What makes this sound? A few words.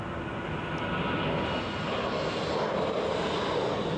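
jet engine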